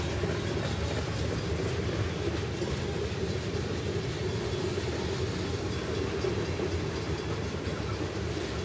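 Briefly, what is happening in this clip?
Loaded covered hopper cars of a grain train rolling past, a steady rumble of steel wheels on rail with clickety-clack over the joints.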